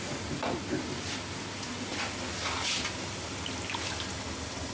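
Cream pouring from a carton into a steel pot of chicken pieces, with a wooden spoon stirring. There are a few short clicks and one louder noisy moment about three seconds in.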